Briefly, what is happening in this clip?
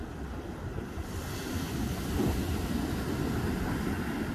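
Small ocean waves breaking on a sandy beach and washing up the shore.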